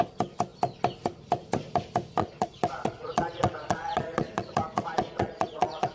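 Cleaver chopping green onions on a wooden stump chopping block: a steady, rapid run of sharp knocks, about five a second.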